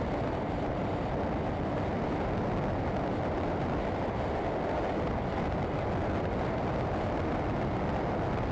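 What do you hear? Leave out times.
Suzuki GT550J motorcycle, an air-cooled two-stroke triple, cruising at a steady road speed, picked up by a bike-mounted camera. Engine and wind blend into one loud, even rush.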